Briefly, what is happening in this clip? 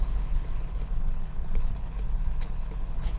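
A vehicle engine idling: a steady low hum.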